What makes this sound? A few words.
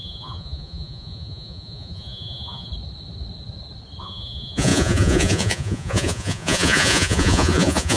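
insects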